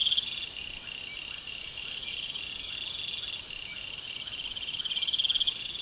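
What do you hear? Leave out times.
Night insect chorus.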